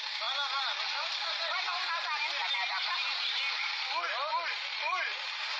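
Several high-pitched voices talking and calling out, overlapping and unclear, over a steady hiss.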